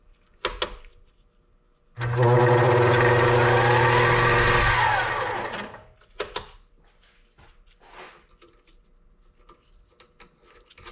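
Vevor 7x14 mini lathe's motor and gear train running for about three seconds and then winding down, in reverse to bring the carriage back along the leadscrew after a threading pass. A click about half a second in and another just after it stops.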